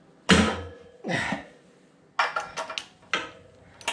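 Metal hand tools clinking and knocking while the spark plug is taken out of the generator's engine. There is a heavy knock about half a second in, another a second later, then a quick run of clicks, and sharp clicks near the end.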